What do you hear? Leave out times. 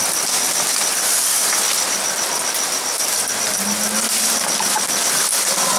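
An insect trilling steadily: a fast-pulsed, high, even note, with a few sharp snaps and clicks in the undergrowth.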